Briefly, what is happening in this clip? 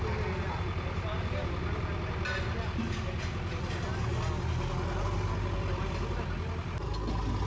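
Heavy diesel machinery running with a loud, deep, steady rumble: a backhoe excavator working beside a loaded tipper truck.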